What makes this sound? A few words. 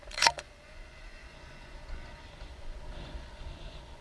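snowmobile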